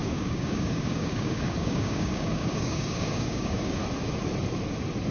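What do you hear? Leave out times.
Sea waves surging and washing against the shore in a steady deep rumble of surf.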